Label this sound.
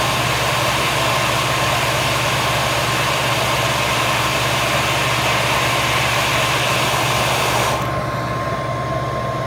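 hot air station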